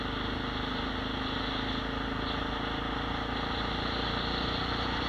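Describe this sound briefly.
Vehicle engine running steadily at road speed.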